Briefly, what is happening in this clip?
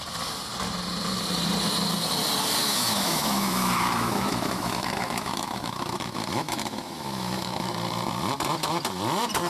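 Rally car engine revving hard on a gravel stage, pitch rising and falling through gear changes and lifts, with tyre and gravel noise.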